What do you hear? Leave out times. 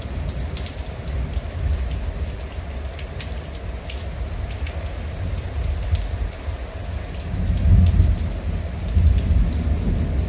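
Rain falling steadily, with single drops ticking close to the microphone.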